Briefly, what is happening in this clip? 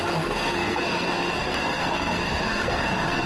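Underwater sound of a scuba diver breathing.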